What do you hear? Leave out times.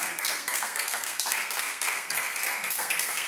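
Audience applauding: a sustained, dense clapping that keeps an even level throughout.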